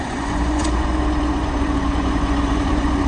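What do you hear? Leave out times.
Heavy diesel truck engines running steadily, a concrete mixer truck and a truck-mounted crane, with a low rumble and a steady humming note.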